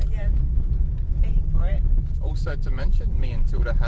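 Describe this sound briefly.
Steady low rumble of a moving car heard from inside the cabin: tyre and engine noise while driving.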